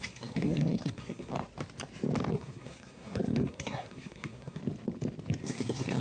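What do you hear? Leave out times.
Irregular knocks and thumps with sharp clicks as a Jaguar XK8's rear seat base and seat belts are handled and worked into place under the backrest.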